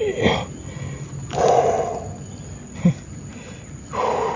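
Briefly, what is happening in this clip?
A man's heavy breathing.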